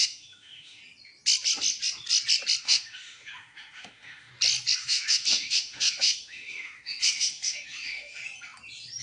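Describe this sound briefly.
A ciblek sawah prinia calling.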